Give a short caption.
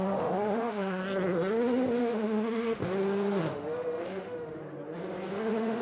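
A Hyundai i20 Coupe WRC rally car's turbocharged four-cylinder engine at full throttle on a gravel stage, the revs rising and falling with each gear change and lift.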